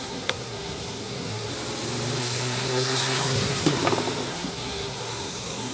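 A passing road vehicle: a low rumble with hiss that swells about one and a half seconds in, peaks midway and fades away, over a steady faint background hum. There are a couple of light clicks.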